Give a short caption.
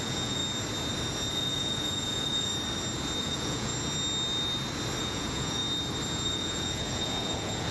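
Solar Mars 100 industrial gas turbine, a 10 MW unit, running steadily at speed: a loud, even rush with a steady high-pitched whine over it.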